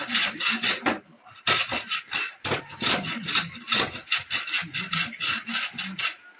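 Metal hand plane shaving wood in quick short strokes, each a rasping scrape of the blade along the board, with a brief pause about one and a half seconds in and stopping near the end.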